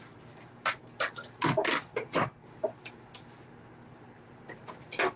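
Irregular clicks, taps and knocks of craft supplies being handled as a piece of card is readied for an embossing folder, coming in small clusters with the loudest about two seconds in.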